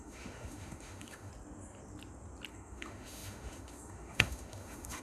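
Eating sounds: chewing and small mouth clicks over mouthfuls of soft, mushy rice eaten by hand, with fingers squishing rice on the plates. One sharp click about four seconds in.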